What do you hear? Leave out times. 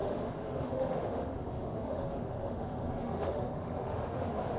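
Hamburg S-Bahn electric train running at speed, heard from the driver's cab: a steady hum of the traction equipment over wheel-and-rail noise.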